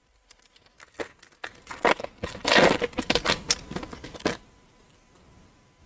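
Foil wrapper of an Upper Deck Series One hockey card pack torn open and crinkled by hand: a run of crackling rips lasting about three seconds, loudest about halfway through.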